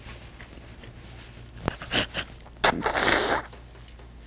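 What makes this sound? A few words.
nose blowing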